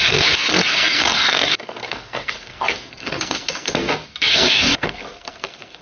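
Cordless drill running overhead, backing screws out of a plywood ceiling panel; it stops about one and a half seconds in, then runs again briefly among knocks and scrapes as the panel is pulled free.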